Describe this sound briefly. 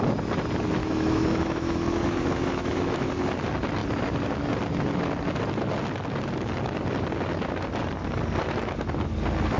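Sport motorcycle engine running at a steady cruise under heavy wind noise on the microphone.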